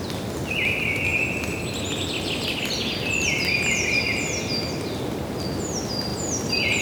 Cueillette et ballade en Lozère par temps de vent et de pluie!
les herbes sèches tintent, les branches grincent, les fils sifflent et les portails chantent.
6 April 2021, 16:07